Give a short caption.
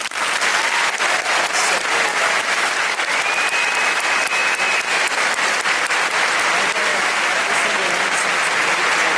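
Concert-hall audience applauding.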